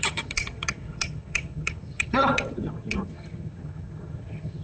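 A quick run of sharp clicks, then slower single clicks about three a second, with a short voice sound about two seconds in.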